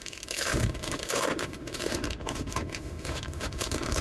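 Wrapper of a Bowman baseball card pack being torn open and crinkled, with a loud rip about one and a half seconds in.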